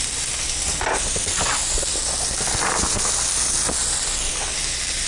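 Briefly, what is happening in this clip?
Chopped onion and celery sizzling faintly in hot oil in a stainless steel skillet.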